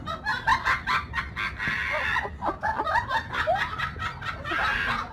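High-pitched cackling in rapid, short rising and falling bursts.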